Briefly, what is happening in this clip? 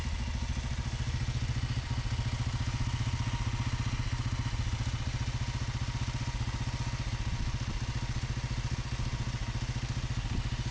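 2005 Enfield motorcycle engine idling steadily through its exhaust.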